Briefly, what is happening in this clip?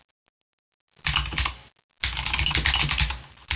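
Typing on a computer keyboard.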